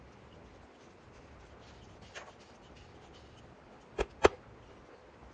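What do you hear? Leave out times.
Workbench handling noise: sharp clicks and light knocks as a wooden handle and tools are picked up and set down on a wooden bench. Over a faint steady hiss there are a few single clicks.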